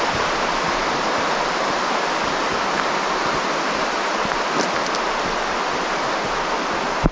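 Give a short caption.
Steady rushing of a fast, rain-swollen river running over shallow riffles.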